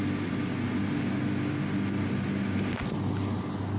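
Raw chicken pieces frying in oil in a pan with a steady sizzle while a spatula stirs them; one sharp click about three seconds in.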